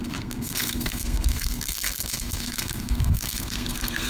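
Foil trading-card pack wrapper crinkling as it is handled and torn open, a dense run of crackles that starts a little under a second in and is loudest around two seconds.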